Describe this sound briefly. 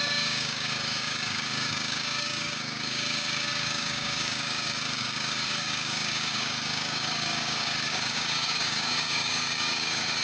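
Small gasoline engine of a towable hydraulic log splitter running steadily while firewood is split.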